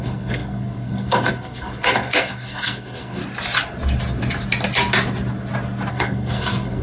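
Plastic RC transmitter being handled and turned over in the hands, giving scattered light clicks and taps of hard plastic, over a faint steady low hum.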